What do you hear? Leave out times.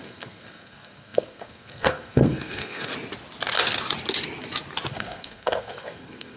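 Hard plastic being handled: clicks, scrapes and crinkling as an acrylic diamond-painting panel is worked into the slot of a plastic LED night-light base.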